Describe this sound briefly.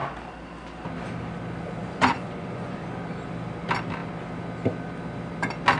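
Small plastic juice bottles knocking and clacking as they are handled and set down into a plastic storage bin and onto refrigerator shelves, in scattered sharp knocks.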